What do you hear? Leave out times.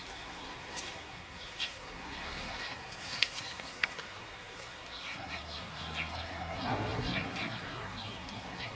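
Small birds chirping on and off in the open air.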